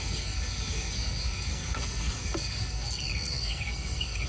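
Insects chirping in short steady high trills, with a few short falling calls and a couple of sharp clicks over a steady low rumble.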